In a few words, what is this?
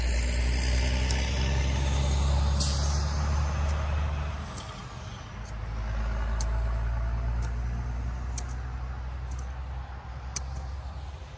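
grub hoe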